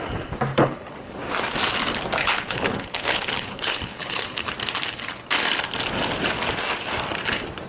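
Handling noise right at a small microphone hung from a belt loop: a single knock about half a second in, then dense rustling, scraping and clicking in two long spells with a brief lull about two-thirds through.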